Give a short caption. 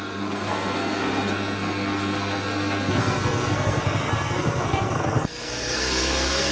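A hand-cranked sugarcane juice press being turned, ending in a fast rattle.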